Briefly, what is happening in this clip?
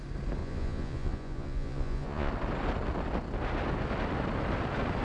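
BMW G310GS single-cylinder motorcycle engine running steadily while riding along a road.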